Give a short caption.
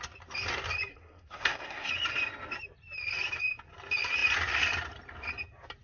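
Jack equipment being moved into place on a concrete floor.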